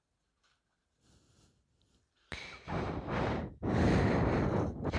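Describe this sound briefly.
Scattered knocks and clicks.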